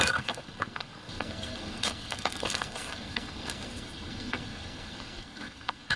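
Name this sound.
batoning knife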